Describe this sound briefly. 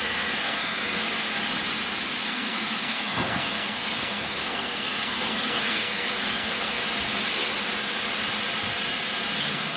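Steady hiss of escaping steam from an LMS 'Black 5' steam locomotive.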